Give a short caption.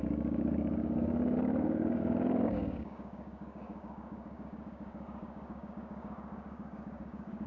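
Kawasaki Vulcan 900 V-twin engine pulling the motorcycle along.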